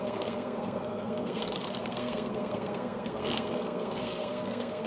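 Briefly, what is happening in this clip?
Plastic zip-top bag rustling and foil crinkling as raw chicken wings are coated in flour and laid on a foil-lined sheet pan. Many small clicks and crackles sit over a steady hum.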